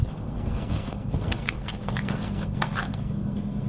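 Rustling and scattered light clicks as a small cloth bag is opened and the wooden discs inside are handled, over a faint steady low hum.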